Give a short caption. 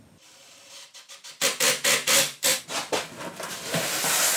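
Cordless drill driving pocket-hole screws into wood in several short runs.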